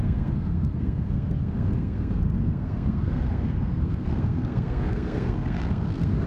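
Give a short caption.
Ultralight aircraft engines and propellers droning as the planes fly low past, with the engine pitch rising and falling. A heavy low rumble of wind on the microphone lies under them.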